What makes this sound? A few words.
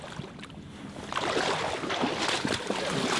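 reeds rustling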